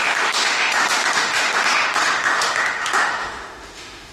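Audience applauding with hand claps, dying away about three seconds in.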